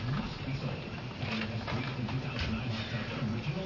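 Indistinct voice talking in the background, with a few light knocks about midway.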